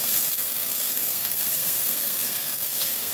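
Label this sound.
frying food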